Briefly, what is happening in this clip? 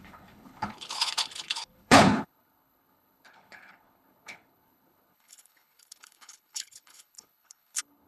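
Hand tools working on metal parts: a scrape.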